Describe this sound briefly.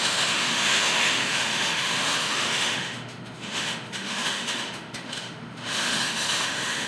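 FRC competition robot's drive motors and gearboxes running as it drives across carpet.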